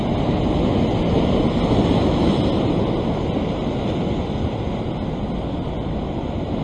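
Ocean surf breaking and washing over a rock ledge: a steady rush of churning white water that swells a little about one and a half seconds in, then eases.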